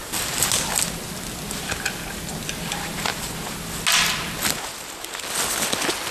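Handling noise of pitching a tarp shelter on a forest floor: footsteps and rustling, two sharp clicks about a second in, and a loud sharp snap about four seconds in as the tarp goes over the ridge pole. Quieter rustling follows as the tarp edge is pegged down.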